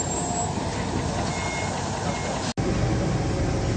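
Old diesel railbus engine running steadily. About two-thirds of the way through the sound breaks off abruptly for an instant, then the engine comes back louder and deeper as the railbus runs along the track.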